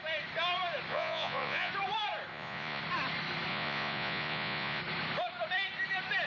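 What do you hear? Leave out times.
Dune buggy engine running steadily at idle, a constant hum under a wash of noise, with people's voices talking over it a few times.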